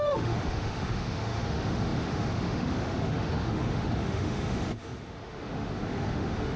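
Waterfall rushing below a suspension footbridge: a steady, loud wash of falling water, dipping briefly a little past four and a half seconds in. A short call from a person's voice sounds just after the start.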